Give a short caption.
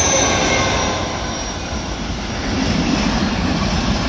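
A "brejlovec" diesel locomotive passes close by hauling a container freight train.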